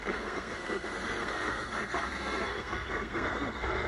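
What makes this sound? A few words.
radio static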